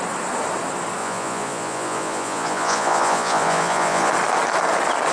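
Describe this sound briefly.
Insects droning steadily at a high pitch.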